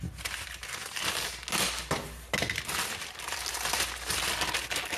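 Clear plastic packaging bag crinkling and crackling as it is pulled open by hand and a nylon tree-saver strap is worked out of it, with a couple of sharp cracks about one and a half seconds in.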